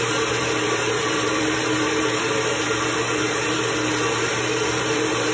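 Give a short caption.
SuperFlow SF-1020 flow bench running steadily, drawing air through a Harley-Davidson CVO 110 cylinder head during a flow test: a constant rush of air with a steady motor drone.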